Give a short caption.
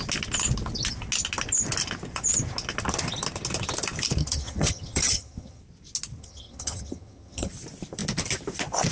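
Irregular clicks and metallic clinks of hand tools and loose parts as screws are undone and a metal EGR pipe is taken off a Volvo 2.0-litre diesel engine.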